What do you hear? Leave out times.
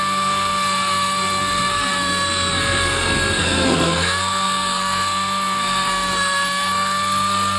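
Onboard sound of a T-Rex 450-clone RC helicopter in flight: the electric motor, gears and rotor make a steady high whine.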